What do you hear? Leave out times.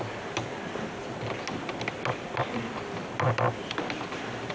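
Scattered, irregular light clicks and knocks: footsteps on the floor and a microphone on its stand being handled.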